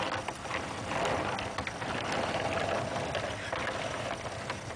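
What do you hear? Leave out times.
Lionel O-scale model train rolling past on tinplate track.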